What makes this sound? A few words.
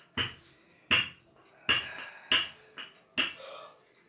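rolling pin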